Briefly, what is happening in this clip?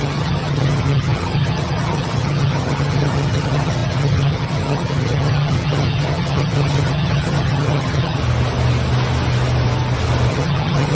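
A boat's engine running at a steady low hum, with water rushing past the hull and wind on the microphone.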